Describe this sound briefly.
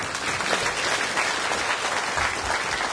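Lecture-theatre audience applauding.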